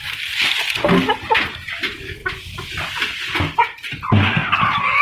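Hens in a wire cage rustling and knocking about, with sharp thumps about a second in and again near the end. A drawn-out hen call starts in the last second.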